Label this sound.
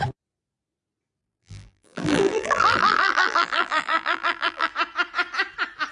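laughter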